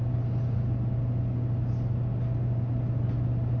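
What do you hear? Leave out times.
Steady low hum of room noise, unchanging throughout, with a faint thin higher tone above it.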